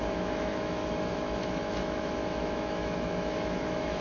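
Room tone: a steady hum with a faint, constant thin tone and no distinct events.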